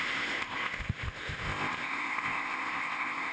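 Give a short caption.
Racing quad (ATV) engines at full race speed. The nearest engine rises and falls in pitch several times as it accelerates and backs off around the oval, with other quads' engines running close by.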